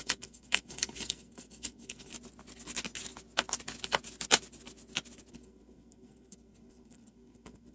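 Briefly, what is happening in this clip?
Crinkling and rustling of a small candy-powder packet being handled and shaken out.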